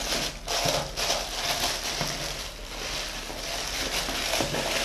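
Plastic wrapping crinkling and rustling in irregular crackles as hands pull it off a small cardboard box.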